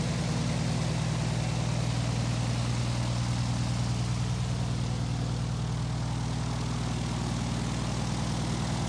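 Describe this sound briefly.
UL Power UL520iS six-cylinder air-cooled aircraft engine running steadily at low power on the ground, turning a pusher propeller.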